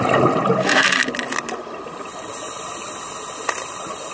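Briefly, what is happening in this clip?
Scuba divers' exhaled regulator bubbles gurgling, heard underwater.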